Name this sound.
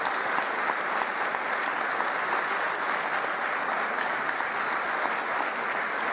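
audience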